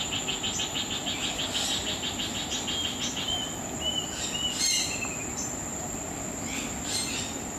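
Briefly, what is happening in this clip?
Outdoor insect and bird chorus: a steady high-pitched insect drone throughout.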